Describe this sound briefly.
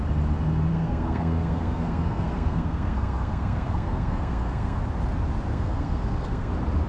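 Steady street traffic noise.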